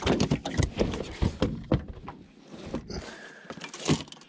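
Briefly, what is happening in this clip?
Clunks, knocks and scraping as a grey plastic boat seat is handled and shifted in an aluminum boat.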